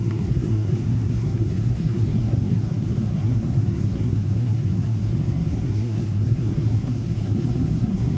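Jet airliner cabin noise in flight: a deep, steady rumble of engines and rushing air heard from inside the cabin.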